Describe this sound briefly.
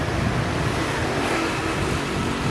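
Street traffic noise from passing road vehicles.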